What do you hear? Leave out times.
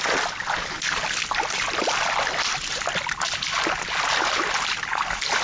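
Footsteps on leaf litter and bodies brushing through dense undergrowth: a steady rustling with many sharp crackles of leaves and twigs.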